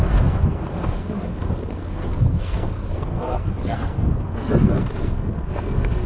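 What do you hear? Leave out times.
Wind buffeting the microphone with a loud, uneven low rumble, and brief snatches of people's voices now and then.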